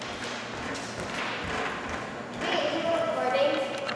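Bare feet stepping across a hard studio floor, then a person's voice speaking indistinctly over the last second or so.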